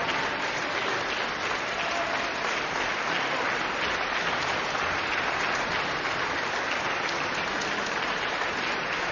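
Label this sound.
audience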